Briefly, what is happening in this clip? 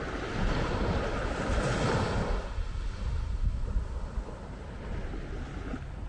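Calm Mediterranean sea waves washing onto the beach.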